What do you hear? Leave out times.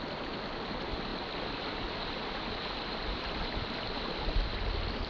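Steady rushing of a river's flowing water close to the microphone.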